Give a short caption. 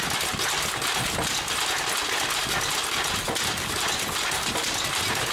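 Vintage Lister stationary engines running steadily, with a rapid, even clatter of firing strokes.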